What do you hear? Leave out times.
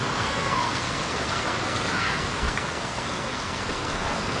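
Steady rain falling on a wet street, an even hiss of water.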